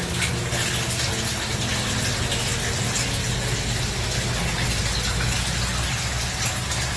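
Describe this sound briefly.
Koi pond water trickling and splashing steadily.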